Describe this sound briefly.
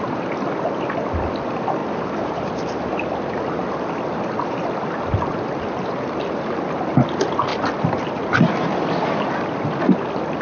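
Shallow creek water running steadily over stones and through a small sluice box.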